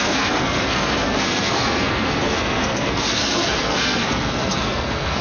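MRS C26-7MP diesel-electric freight locomotives passing close by under power as the train pulls out: a loud, steady engine and running noise, with a few scattered clicks from the wheels on the rails.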